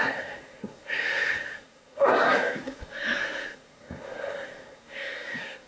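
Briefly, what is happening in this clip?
A woman breathing hard from exertion during a workout.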